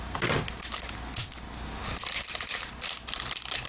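Foil trading-card pack wrapper crinkling and tearing open under the fingers: two sharp knocks in the first second and a half, then a fast run of crackles.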